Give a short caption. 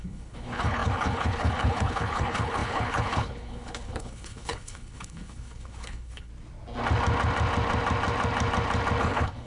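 Electric sewing machine stitching binding down through quilted fabric in three short runs with pauses between, the last run the loudest, the needle going at a slow, even pace.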